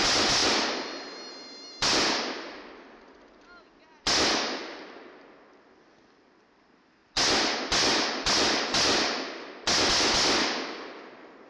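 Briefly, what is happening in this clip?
Gunshots from an AR-15-style rifle.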